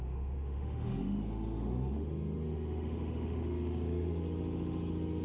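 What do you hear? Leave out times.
Mack semi truck's diesel engine running under load on the road.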